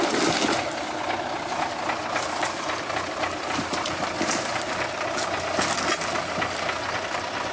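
GAZ-66 truck's V8 petrol engine running steadily as the truck crawls over a pile of logs, with a few sharp knocks and cracks from the wheels and chassis on the wood.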